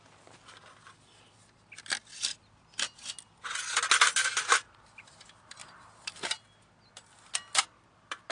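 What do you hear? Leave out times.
Hinged metal panels of a Folding Firebox 5-inch camp stove being unfolded and clicked into shape: scattered sharp metal clicks and clacks.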